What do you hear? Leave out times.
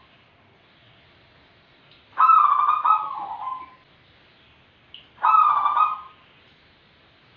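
Caged zebra dove (perkutut) cooing.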